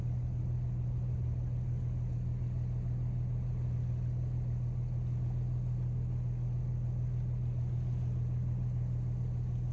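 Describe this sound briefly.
Lobster boat's engine running steadily, a constant low drone.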